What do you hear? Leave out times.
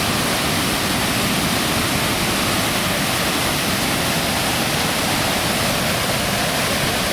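Waterfall: water pouring over rock in a steady, unbroken rush.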